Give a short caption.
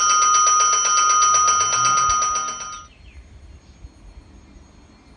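Electric trembler bell on the station's wall panel ringing continuously with a fast rattle.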